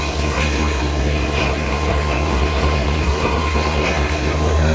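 A CFR diesel locomotive's engine running while it stands at the platform, a steady low rumble that grows slightly louder near the end.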